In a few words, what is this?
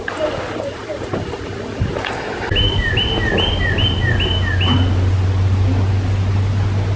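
bird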